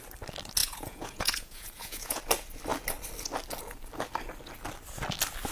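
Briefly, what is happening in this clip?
Biting and chewing a large stuffed bun dipped in chili sauce.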